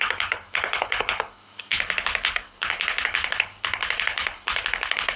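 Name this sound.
mechanical keyboard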